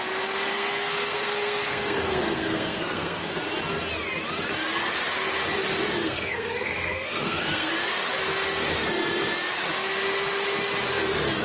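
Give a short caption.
Handheld electric drill mounted in a homemade lever-operated mortising jig, boring a row of holes into timber to cut a mortise.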